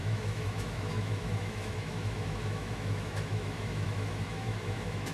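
Steady low mechanical hum with a light hiss, with a few faint clicks of wooden chopsticks against a frying pan as an omelette is worked.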